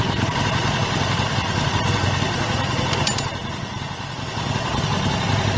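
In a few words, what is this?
motorcycle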